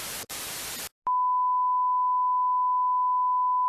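TV static hiss with a few brief dropouts that cuts off about a second in. After a click, the steady test tone of a colour-bar test card sounds as one continuous beep.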